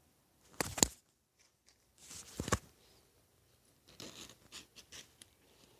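A hoodie being handled and its side half-zip worked by hand: two loud scratchy rasps about a second and two and a half seconds in, then a run of quieter short scratchy strokes as the zipper pull is slid along.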